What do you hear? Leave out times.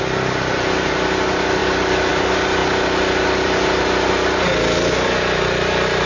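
Gas engine of a pressure washer running steadily.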